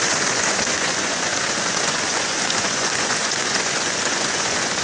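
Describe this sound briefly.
Steady monsoon rain falling, a constant hiss of rainfall with scattered drops.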